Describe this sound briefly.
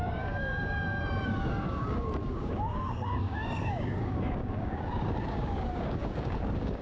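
Slinky Dog Dash roller coaster heard from a moving car: a steady rumble of the train and wind on the microphone.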